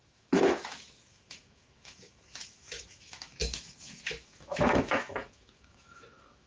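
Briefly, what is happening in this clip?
Handling noise from gloved hands working with a multimeter, its test probes and a battery cell on a table.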